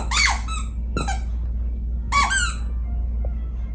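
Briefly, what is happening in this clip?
Squeaker in a yellow plush duck toy squeaking in short clusters as a German Shepherd bites and chews it.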